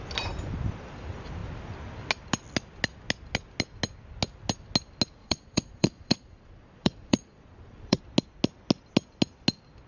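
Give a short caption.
Metal-headed hammer driving a metal tent peg into gravelly ground.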